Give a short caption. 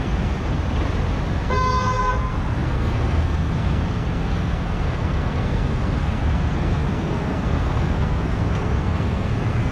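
Honda XRE 190 motorcycle's single-cylinder engine idling amid street traffic.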